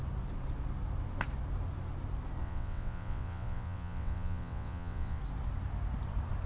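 Outdoor ambience: a steady low rumble like wind, one sharp click about one and a half seconds in, and a quick run of high chirps around the middle.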